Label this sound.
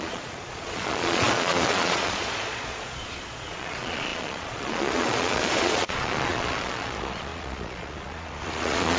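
ocean waves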